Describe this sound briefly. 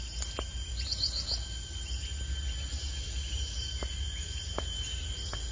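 Steady high-pitched drone of forest insects, two unbroken tones.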